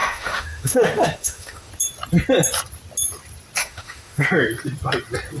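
Footsteps crunching on a gravel road, with a few brief soft laughs or murmured voice sounds.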